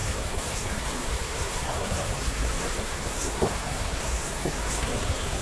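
Marker pen writing on a whiteboard: faint scratching in short, scattered strokes.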